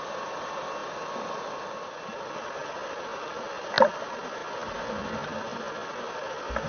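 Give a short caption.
Underwater recording: a steady buzzing drone throughout, with a few sharp clicks.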